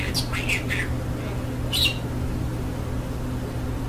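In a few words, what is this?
budgerigar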